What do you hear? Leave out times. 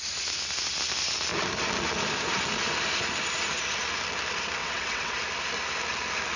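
Pig Bank Fountain firework going off.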